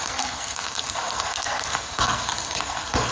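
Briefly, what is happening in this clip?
Chicken kebabs sizzling on skewers over glowing charcoal, with a steady hiss and scattered sharp crackles and pops from the coals.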